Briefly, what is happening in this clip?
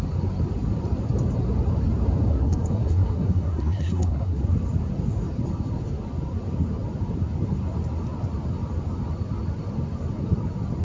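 Road noise inside a moving car's cabin: a steady low rumble of tyres and engine, with a few small clicks.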